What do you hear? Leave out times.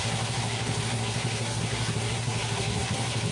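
Band sawmill's engine running steadily at an even speed, with a constant low hum.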